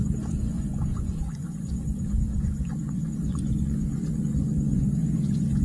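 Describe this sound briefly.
Wild Banker horses grazing in a shallow marsh, with faint, scattered crunches as they pull and chew grass and reeds, over a steady low hum and rumble.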